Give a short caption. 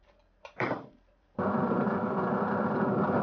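Hand tools scraping and knocking on the rusty cast-iron body of an antique clothes iron.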